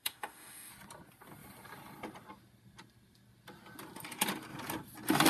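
VCR ejecting a VHS cassette: a couple of clicks at the start, then the loading mechanism running for about two seconds. After that comes louder plastic clattering as the cassette is pulled out and handled, loudest near the end.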